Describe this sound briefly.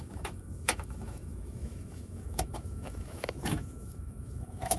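Plastic washer fluid reservoir and its mounting hardware being handled and set onto a fender stud: scattered clicks and knocks.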